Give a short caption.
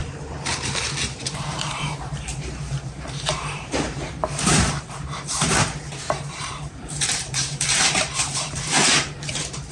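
Kitchen knife trimming the thick ribs off cabbage leaves on a wooden cutting board: a run of short scrapes and taps of the blade against the board.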